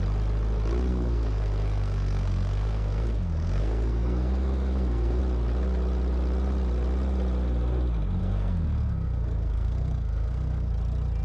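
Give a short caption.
Sporting trials car engine running at low revs on an onboard camera as the car climbs a grassy slope, with the revs rising and falling briefly now and then.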